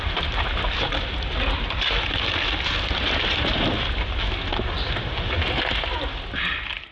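Rustling and scattered sharp clicks over a steady background hiss, as monkeys move over dry leaves and stone; no clear crying or calls. The sound cuts out briefly near the end.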